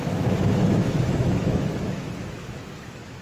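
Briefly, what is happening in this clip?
Thunderstorm.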